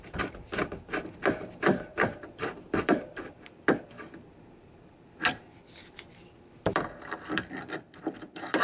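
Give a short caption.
Screwdriver bit turning small screws out of a mechanical keyboard's metal plate and circuit board: irregular sharp metal clicks and scrapes, with short runs of rapid ticking and quiet gaps between them.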